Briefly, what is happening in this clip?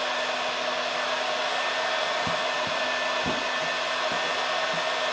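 Electric heat gun running steadily, a constant hum under an even rush of air, heating a plastic car bumper to soften it so a dent can be pushed out. A few faint knocks come through it.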